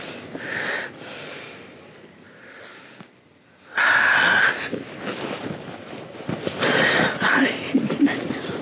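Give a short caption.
Rummaging through a zippered cloth bag: fabric rustling and a zipper rasping, with short nasal breaths and snorts.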